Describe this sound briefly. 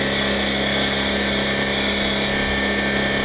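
A motor running steadily.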